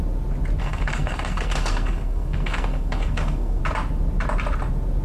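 Typing on a computer keyboard: several quick runs of keystrokes separated by short pauses.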